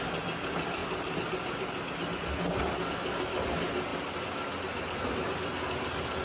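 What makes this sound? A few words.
diesel engine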